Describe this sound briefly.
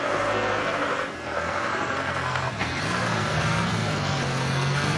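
Minibus engine running and pulling away.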